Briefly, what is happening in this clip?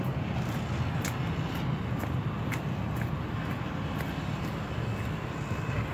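City street traffic, cars driving past on a snow- and slush-covered road, heard as a steady low rumble and hiss, with a few sharp, irregular ticks.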